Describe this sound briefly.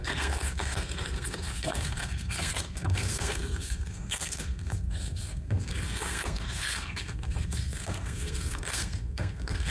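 Strips of construction paper rustling, sliding and being creased as they are folded over one another into an accordion fold, in irregular soft scrapes and crinkles.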